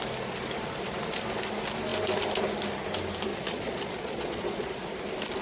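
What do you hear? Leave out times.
Hand-cranked 3D-printed plastic scissor lift being raised: faint, irregular clicking and ticking from the plastic crank mechanism as it turns and the arms extend.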